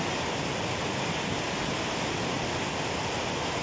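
Steady rushing of a fast, shallow mountain river running over rocks and rapids.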